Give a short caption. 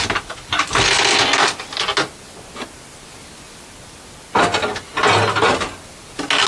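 Caravan overhead wall locker opened with a click, glasses rattling as they are handled and stowed.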